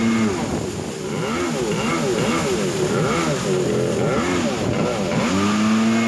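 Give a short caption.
Jet-ski engine driving the jet drive of a small homemade boat at speed, its pitch dipping and climbing back again and again as the throttle is eased and reopened, over the rush of water from the jet.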